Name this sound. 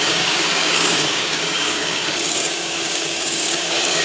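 hand mixer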